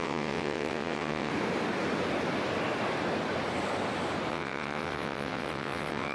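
Water rushing over a stepped concrete spillway: a steady rushing noise that eases a little as it goes on.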